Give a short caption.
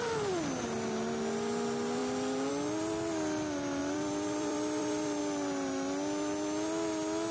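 Motors and propellers of an Explorer LR FPV quadcopter whining.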